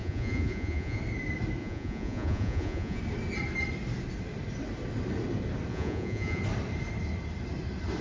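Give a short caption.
Slow container freight train rolling past: a steady low rumble of wagon wheels on the rails.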